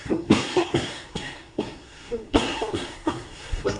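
A man in a coughing fit, many short coughs in a row, choking on cigarette smoke.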